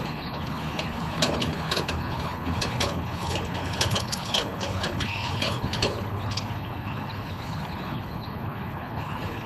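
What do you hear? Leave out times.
Outdoor stepper exercise machine clicking and knocking as its foot pedals are worked, over a steady low engine hum.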